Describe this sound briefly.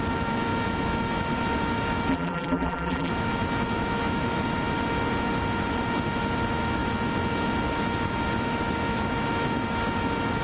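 Electric motor and propeller of a TBS Caipirinha flying wing in cruise: a steady whine that holds one pitch throughout, over rushing wind noise on the onboard microphone.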